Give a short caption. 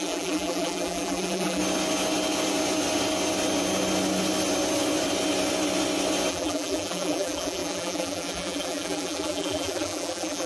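WHOLESUN 3000 PSI electric pressure washer running steadily while driving a surface-cleaner attachment, its electric motor and pump humming over the hiss of the water spraying onto concrete under the cleaner's hood.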